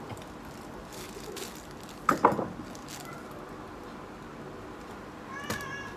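Short pitched animal-like cries over faint room hiss: a loud double cry about two and a half seconds in and a brief higher cry near the end.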